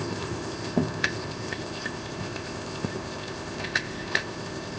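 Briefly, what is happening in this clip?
Fork mashing avocado on a ceramic plate, the tines clicking lightly against the plate at irregular moments, over the steady low sizzle of bell peppers cooking in butter in a lidded pan.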